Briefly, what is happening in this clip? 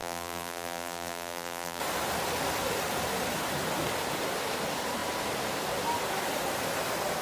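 Water pouring down in a steady cascade from a boat-shaped fountain feature and splashing into a pond, close by.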